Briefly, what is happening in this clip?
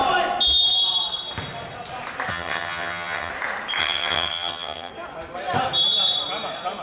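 Basketball game in a large gym: the ball bouncing on the court and players shouting, echoing in the hall.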